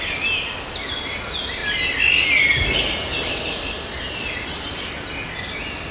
Binche, Belgium - On the spoil pile
On the huge spoil pile, Eurasian Blackcap concerto. Also people working in their home with a small bulldozer, massive planes coming from Charleroi airport and police driving on the road. If listening with an helmet, a special visitor on 19:21 mn ;-)
10 May 2018